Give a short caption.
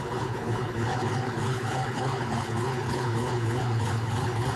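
Two-stroke snowmobile engine running at low speed as the sled is ridden along.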